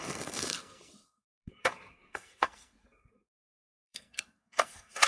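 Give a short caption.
Irregular light clicks, taps and scrapes of laptop parts being handled on a silicone bench mat, including the aluminium bottom case. The sounds come in short clusters separated by dead-silent gaps.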